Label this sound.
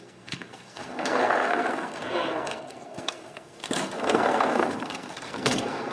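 sliding door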